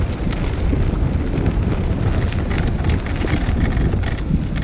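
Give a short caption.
Wind buffeting the action camera's microphone over the steady rumble of a recumbent trike's tyres rolling on a dirt trail, with scattered small crunches from the rough surface.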